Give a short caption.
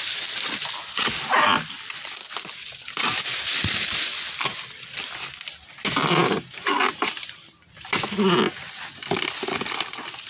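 A long-handled harvesting blade chopping into the frond bases and bunch stalk of a low oil palm.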